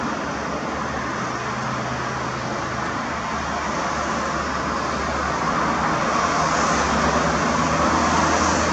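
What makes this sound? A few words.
engine noise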